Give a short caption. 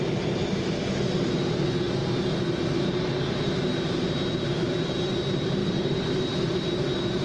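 Airbus A380's Engine Alliance GP7200 turbofan engines running steadily at idle: a high, even whine over a constant rumble, with no change in pitch or level.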